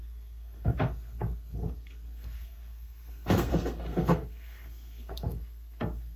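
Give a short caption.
A few light knocks.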